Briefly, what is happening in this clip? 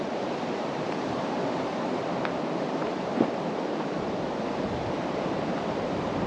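Steady rushing of wind through ironwood trees, an even hiss with no let-up.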